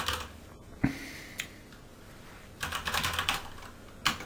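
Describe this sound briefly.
Typing on a computer keyboard in short runs of quick keystrokes, entering a username and password.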